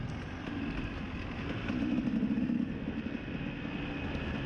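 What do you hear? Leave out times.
450-class motocross bike's engine, heard from on the bike, revving hard and rising and falling in pitch as the rider races down the track.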